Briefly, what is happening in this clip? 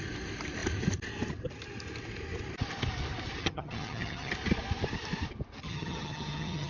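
A winch motor running steadily as it drags a large walnut log on a cable, with a few brief breaks.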